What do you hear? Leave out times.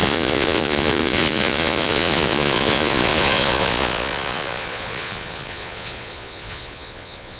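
Freight cars of a Norfolk Southern train rolling past, steel wheels clacking steadily over the rail joints, with brief wheel squeals.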